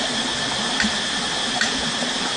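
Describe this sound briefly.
Forest ambience: a steady high insect drone over an even hiss, with scattered sharp clicks and snaps.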